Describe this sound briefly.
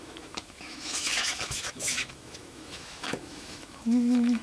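Stiff cardstock tarot cards being sorted by hand: soft rustling and sliding with scattered light clicks as cards are pulled and tapped into place.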